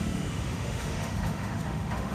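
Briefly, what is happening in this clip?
Street traffic: vehicle engines running and passing.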